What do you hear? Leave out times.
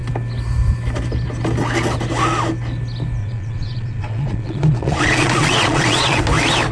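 Bungee shock cord being pulled by hand through plastic deck fittings on a kayak: the cord rubs and slides through in three long pulls.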